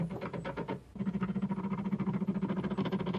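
Motor-driven gear train of a wooden glue-testing machine running, turning a threaded rod that presses on a glued wood joint: a steady hum with fast ticking, cut briefly about a second in. The joint is yielding slowly under the load without snapping.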